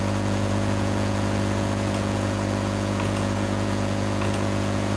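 Steady electrical hum with a constant hiss from the recording setup, and a few faint clicks.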